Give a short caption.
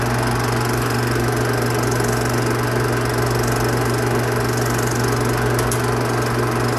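Film projector running with a steady mechanical whir and hum.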